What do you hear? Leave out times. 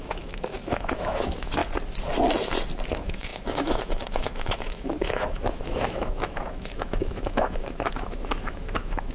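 Close-miked crunching and chewing of whole shell-on prawns: many sharp, irregular cracks of shell being bitten, mixed with wet chewing.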